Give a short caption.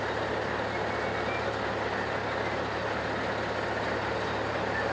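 A heavy truck's engine running steadily.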